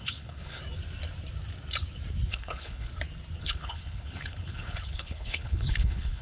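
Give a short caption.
Close eating sounds.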